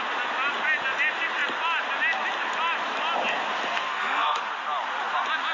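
Footballs being kicked and bouncing on a training pitch: scattered sharp thuds. Underneath runs a dense, steady chatter of short, high, chirping calls.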